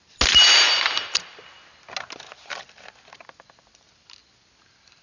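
A single shot from a Keystone Cricket .22 single-shot bolt-action rifle: a sharp crack about half a second in, followed at once by the ring of a hit on a steel target that dies away over about a second. A few light clicks follow as the bolt is worked.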